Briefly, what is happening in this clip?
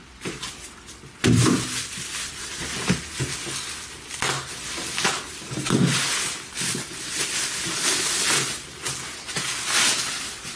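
Bubble wrap and plastic wrap crinkling and tearing as a box cutter slices open a wrapped bundle, with many short, sharp crackles and rustles.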